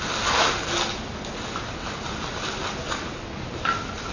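Bubble wrap and plastic film crinkling and rustling as they are peeled off a small figure by hand. The loudest crinkle comes about half a second in, and a short sharp crackle comes near the end.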